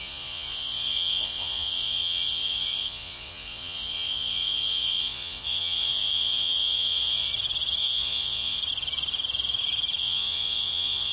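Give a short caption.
A chorus of insects trilling from the garden vegetation: a continuous shrill, high-pitched buzz with rapidly pulsing calls layered over it.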